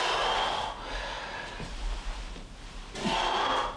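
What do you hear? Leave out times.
A man breathing hard through exertion during dumbbell squats and lunges.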